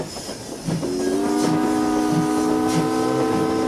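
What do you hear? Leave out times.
Train wheels clicking over rail joints in a steady rhythm.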